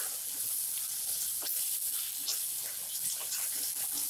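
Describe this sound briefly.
Thick tomato and spice masala sizzling as it is roasted (bhuna) in a nonstick pan, while a spatula stirs it with soft scrapes and taps against the pan.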